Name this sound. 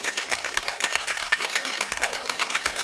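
cocktail shaker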